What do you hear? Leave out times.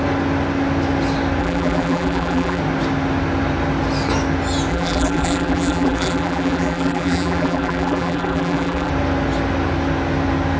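A fledgling great tit begging at a fat-ball feeder.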